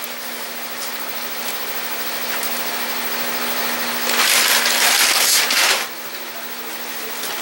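Potato chip bag crinkling in a loud cluster of crackles from a little past halfway for about a second and a half, over a steady low hum.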